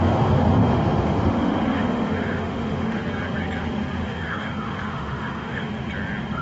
Visually, the piece presents as eight SM58 microphones hanging from branches of a tree, in this case a cedar. The microphones are used 'backwards', as tiny speakers. The sounds heard are from the collection of William WH Gunn, early Canadian environmental sound recordist (provided courtesy of the Macaulay Library, Cornell University), and are all birdsongs recorded in various Ontario locations in 1951-52, including on Manitoulin Island. Periodically Gunn can be heard introducing a recording, and the recording follows. All the birdsongs are played back slowed down to 20% of their original speed.
Recorded with Zoom H2n placed under the tree.
ON, Canada, 9 July 2016